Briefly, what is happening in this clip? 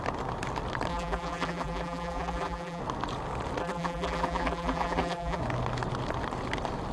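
Heavy rain pouring down on a fishing umbrella canopy overhead.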